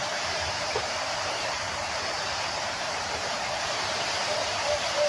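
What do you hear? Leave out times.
White-eared brown dove (alimokon) cooing.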